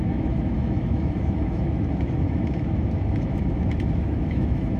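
Steady rumble of an Airbus A320's passenger cabin in flight, the engine and airflow noise heard from a window seat on approach. A few faint ticks sound about two and four seconds in.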